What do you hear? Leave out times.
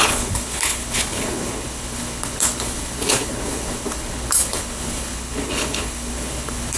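Plastic Lego pieces clicking and clattering as they are handled, sorted through on the table and pressed together, in scattered irregular clicks over a faint steady hum.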